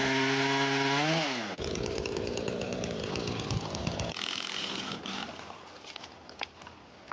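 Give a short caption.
Two-stroke Husqvarna chainsaw revving up and held at full throttle.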